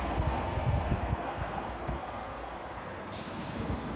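Heavy diesel trucks passing on a road, including a semi-truck pulling a tanker trailer: a steady rumble of engines and tyres, with gusts of wind on the microphone. A brief hiss comes about three and a half seconds in.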